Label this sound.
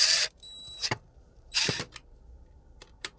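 flue pipe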